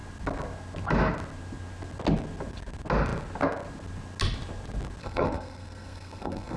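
Handling knocks and clunks from a camera and its wobbly stand being grabbed and set back in place, with fingers close over the device. About ten separate irregular knocks, the loudest about a second in.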